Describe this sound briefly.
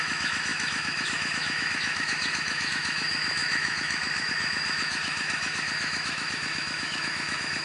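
Small engine running steadily with a rapid, even chugging beat.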